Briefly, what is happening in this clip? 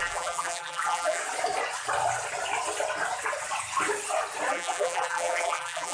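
A stream of water pouring steadily into a full plastic tub, splashing without a break.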